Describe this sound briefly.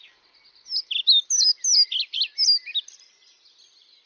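Birdsong.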